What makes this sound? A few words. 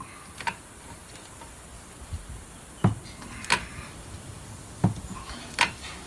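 ratchet wrench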